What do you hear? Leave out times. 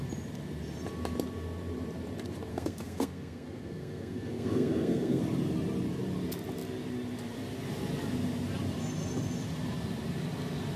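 Scattered sharp clicks and snaps of a utility knife and scissors cutting wooden ice cream sticks, coming in small clusters, over a steady low background rumble.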